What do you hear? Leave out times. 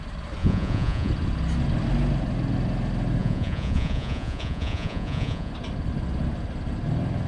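BMW M3's twin-turbo straight-six engine running at low revs as the car creeps up onto a car trailer, with occasional knocks and clicks on top.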